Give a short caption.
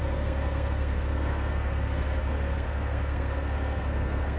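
The Caterpillar C15 diesel in a Peterbilt 379 semi truck idling steadily with a deep, even rumble.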